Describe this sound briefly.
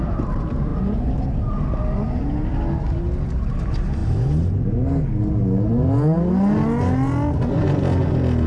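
Turbocharged Nissan RB straight-six in an R32 Skyline revving up and down over and over, running rough.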